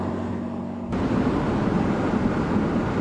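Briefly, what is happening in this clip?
Ford F-150's 4.2 L V6 through a Flowmaster dual exhaust, running under load.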